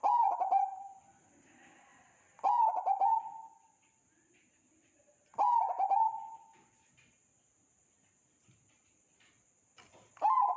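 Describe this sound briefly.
Zebra dove (perkutut) cooing.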